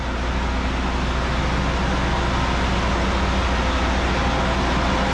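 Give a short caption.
Road traffic: a motor vehicle's engine running close by, a steady hum and low rumble that eases briefly a couple of times.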